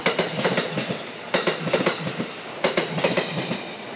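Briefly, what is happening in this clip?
Amtrak AEM-7 electric locomotive and Amfleet coaches passing close at speed: a loud rush of wheel and rail noise with rapid clickety-clack as the wheels cross rail joints.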